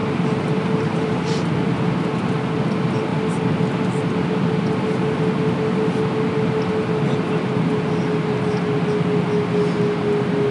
Chicago O'Hare International Airport (ORD), Chicago, IL, USA - Landing on Feb 16 2013
Smooth Landing at Chicago O'Hare airport on Feb 16 2013 on flight from New York